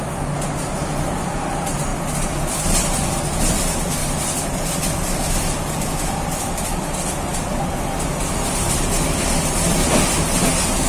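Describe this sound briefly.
Engine of a VW 26.330 OTA city bus (Mascarello Granmetro body) running as the bus drives, heard from the rear of the passenger cabin as a steady low drone.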